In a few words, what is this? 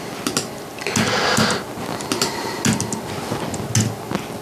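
computer keyboard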